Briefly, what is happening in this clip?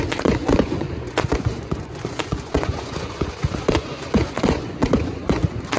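Link Triad LT-K5502D 16-shot Nite Parachute firework cake going off: sharp launch thumps and bursting reports come one after another at uneven spacing.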